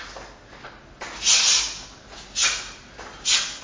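A boxer's sharp exhalations as he punches and ducks: three short, loud hissing breaths, the first about a second in, the others roughly a second apart.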